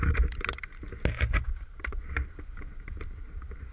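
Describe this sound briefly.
Ice axe picks striking and biting into soft, wet waterfall ice: a series of sharp knocks and thunks.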